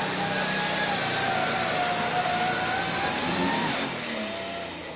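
Turbocharged diesel super stock pulling tractor running flat out under load as it drags the weight sled, with a high whine over the engine noise. About four seconds in, the throttle comes off at the end of the pull: the noise drops and a quieter whine remains.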